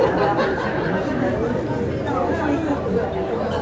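Several people chattering at once, with a cheerful shout of "Yay!" right at the start.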